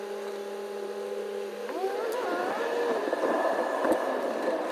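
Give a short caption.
Steady hum of a car's interior on the move.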